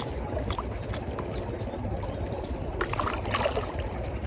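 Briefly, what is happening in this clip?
Small waves lapping and trickling among shoreline rocks over a steady low rumble, with a few faint clicks.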